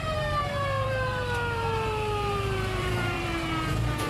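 Emergency vehicle's siren sliding down in one long, slow falling wail that fades near the end, over a steady low engine rumble.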